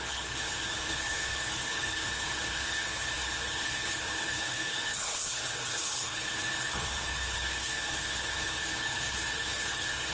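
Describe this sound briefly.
A powered workshop machine running steadily with a high whine.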